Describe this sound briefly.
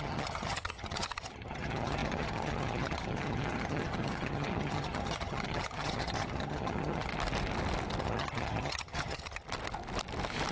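Mountain bike ridden fast over a dirt farm track and stubble field, picked up by a bike-mounted camera: a continuous rush of wind on the microphone with tyre noise and rattling jolts over the bumps.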